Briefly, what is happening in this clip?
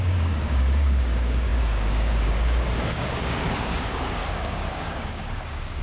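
Water surging and splashing as a 2019 Suzuki Jimny wades through a deep creek crossing, pushing a bow wave, with a low rumble from its 1.5-litre four-cylinder petrol engine.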